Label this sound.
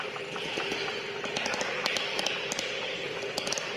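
ambience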